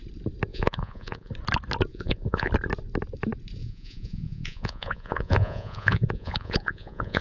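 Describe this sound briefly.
Underwater sound picked up through a waterproof camera housing: a low rumble with many scattered sharp clicks and crackles.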